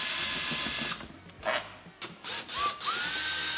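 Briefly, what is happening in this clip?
Cordless drill/driver with a T27 Torx bit backing out the fairing bolts, in two runs.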